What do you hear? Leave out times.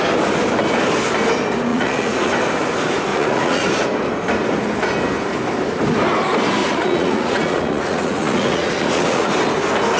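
Loaded freight flatcars rolling past at close range, their steel wheels clattering steadily over the rail joints. A few short high wheel squeals come in now and then.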